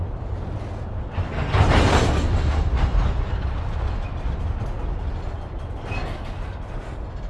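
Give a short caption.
Empty coal hopper cars rolling slowly along the track with a steady low rumble and wheel clatter.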